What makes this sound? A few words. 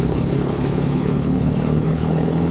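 motorcycle engine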